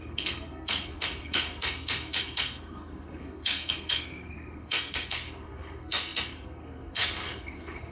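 A squeezed plastic tube of Morinaga sweetened condensed milk sputtering as milk and trapped air spurt from its nozzle. There are about seventeen short hissing spurts in quick runs of three to seven.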